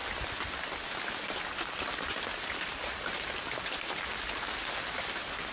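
Steady rain falling, with the close, irregular ticks of many separate drops.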